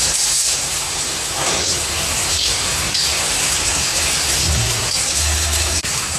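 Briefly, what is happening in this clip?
Chicken spring rolls deep-frying in hot oil, a steady sizzling hiss of bubbling oil.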